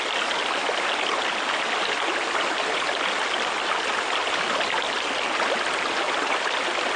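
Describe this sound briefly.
Flowing water rushing steadily, like a stream or small waterfall.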